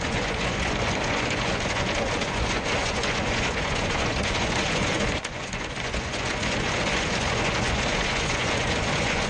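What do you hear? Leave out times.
Heavy rain and hail pelting the roof and windscreen of a moving lorry cab, heard from inside.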